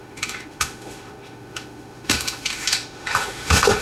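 Typing on a computer keyboard: a few scattered key clicks, then a quicker run of louder clicks from about halfway on.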